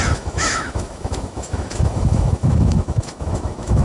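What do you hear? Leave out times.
Low, uneven rumbling and buffeting of wind and handling on a phone microphone.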